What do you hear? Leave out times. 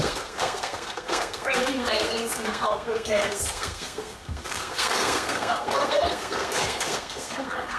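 Wrapping and tissue paper rustling and tearing in several bursts as a dog pulls at a present, with a few short pitched sounds in between.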